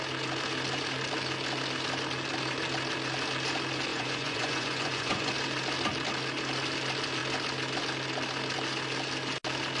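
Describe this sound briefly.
Industrial machine drone from a film soundtrack: a steady, dense mechanical hiss and rumble over a constant low hum.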